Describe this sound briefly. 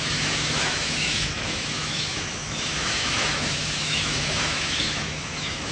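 Steady running noise of a piadina stacking line, delta pick-and-place robots and conveyor belts at work: a constant hiss with a low hum underneath.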